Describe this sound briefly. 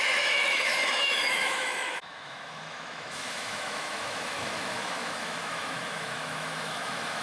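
A Virgin Trains Class 390 Pendolino electric train passing at speed, with a high whine that falls slightly in pitch and a loud rush of noise.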